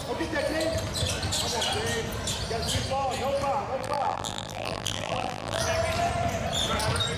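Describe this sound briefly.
Basketball game sounds in a reverberant gymnasium: a ball bouncing on the hardwood court amid overlapping shouting voices of players, coaches and spectators.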